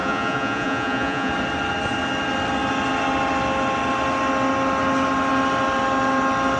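Powered-up Takisawa TC-20 CNC turning center running at a standstill, a steady machine hum made of several held tones. It grows slightly louder near the end.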